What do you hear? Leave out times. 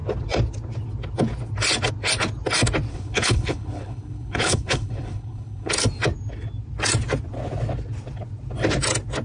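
Socket ratchet wrench tightening a bolt.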